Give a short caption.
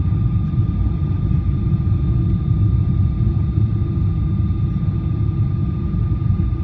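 Steady jet engine and airflow roar inside the passenger cabin of a Boeing 777-300 descending on approach, with a faint steady whine above the low rumble.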